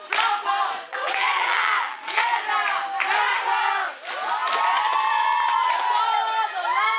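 A crowd of young people shouting and cheering together, many voices overlapping, with a long drawn-out group call in the second half.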